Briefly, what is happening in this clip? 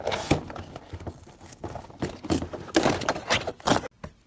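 Cardboard packaging being torn open by hand along a perforated edge and handled: irregular scraping, tearing and tapping of card.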